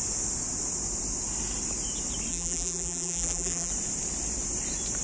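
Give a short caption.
A steady, high-pitched insect drone with no breaks, over a low background rumble.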